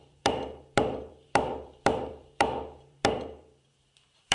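Rugged smartphone (Doogee S86) being knocked down repeatedly onto a hard surface to drive water out of its bottom microphone opening. There are sharp knocks, about two a second, each with a short ringing decay, then a pause of about a second before one more knock near the end.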